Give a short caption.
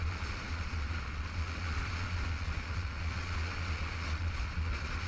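Motorcycle at steady cruising speed: wind rushing over the microphone with the low drone of the bike's engine underneath.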